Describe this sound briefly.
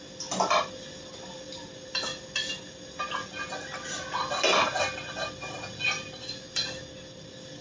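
Metal kitchenware clinking: chopsticks and a metal pan knocking against a cooking pot in scattered, irregular clinks.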